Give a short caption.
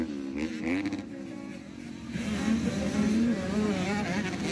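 Motocross dirt bike engines revving hard as the bikes race through the corners, their pitch rising and falling again and again with throttle and gear changes.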